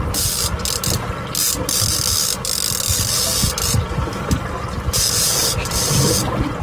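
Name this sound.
fishing reel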